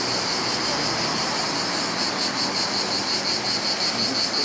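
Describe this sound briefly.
Chorus of cicadas buzzing steadily, a high pulsing drone.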